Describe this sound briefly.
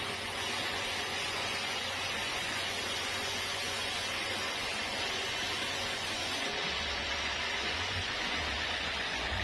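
Sawmill band saw cutting lengthwise through a teak log, a steady even hiss of the blade in the wood with a faint whine from the machine.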